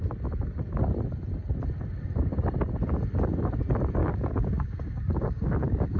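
Loud, gusty wind rumble on the microphone as it rides along in a moving vehicle.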